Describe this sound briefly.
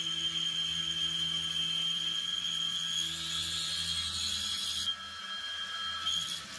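Vertical milling machine with an end mill cutting a slot in an aluminum plate: a steady high whine over the motor hum.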